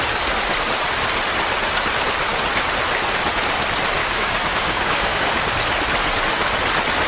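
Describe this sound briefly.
Steady, unbroken rushing noise with no tone or rhythm, a soothing noise track of the kind played to calm a colicky baby.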